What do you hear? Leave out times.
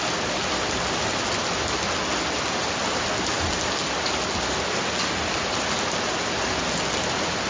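Steady rain falling, a dense, even patter of drops.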